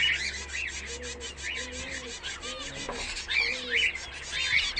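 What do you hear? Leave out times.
A flock of zebra finches calling all at once: many short, quick, overlapping calls with no pause.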